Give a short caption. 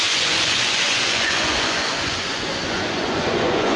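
Metro train at the platform.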